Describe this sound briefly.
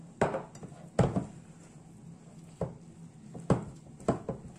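Wooden spoon working stiff flour-and-egg noodle dough in a ceramic bowl, knocking against the bowl's side at irregular intervals, with soft stirring between the knocks.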